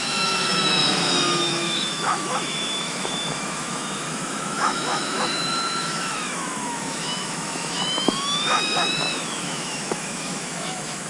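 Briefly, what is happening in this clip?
Distant RC plane in flight: the whine of its brushless electric motor and 13x6 four-blade propeller, its pitch rising and falling several times with throttle and passes. A few short sharp sounds break in now and then.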